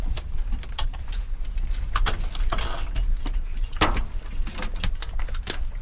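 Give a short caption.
Irregular clinks, clicks and knocks of cod jigging gear and fish being handled on an aluminium boat deck, over a steady low rumble.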